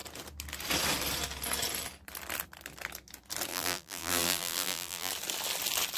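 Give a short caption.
Clear plastic Lego parts bag crinkling as it is opened and emptied, with the small plastic bricks clattering out onto a hard surface.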